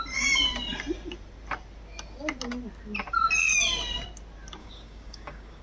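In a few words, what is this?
animal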